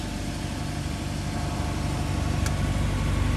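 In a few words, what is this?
car engine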